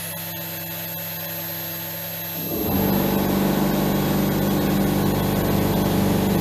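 CNC router spindle driving a 6mm carbide end mill side-milling a steel block, with a steady high whine. About two and a half seconds in, the cutting noise becomes much louder and stays steady as the end mill bites into the steel.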